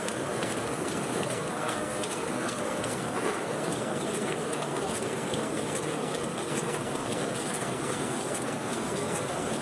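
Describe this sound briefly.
Matchbox-making machinery running: a steady mechanical clatter with repeated short clicks.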